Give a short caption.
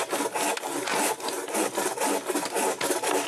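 Hand tool working a pine log.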